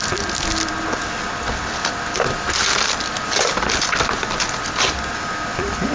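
Game-box packaging being handled by hand: rustling and crinkling of plastic wrap and a plastic tray with scattered clicks and knocks of cardboard, and one sharp knock a little past halfway.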